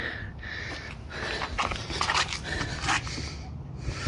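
Metal crucible tongs clinking and scraping against a crucible as molten Nordic gold, a copper alloy, is poured into a mold, with a few short sharp clicks over a soft breathy hiss.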